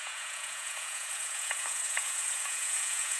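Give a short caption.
Ground red spice paste sizzling steadily as it fries in hot oil in a nonstick wok, stirred with a wooden spatula.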